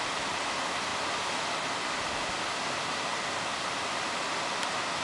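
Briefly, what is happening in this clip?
A cascading mountain waterfall rushing steadily down rock ledges, an even, unbroken roar of falling water.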